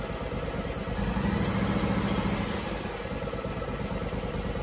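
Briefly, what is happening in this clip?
Air-cooled Briggs & Stratton 21 hp V-twin four-stroke engine running fast.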